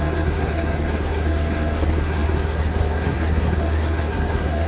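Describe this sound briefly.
2009 Cummins ISX inline-six turbo diesel idling steadily: a deep, even hum that holds the same engine speed throughout.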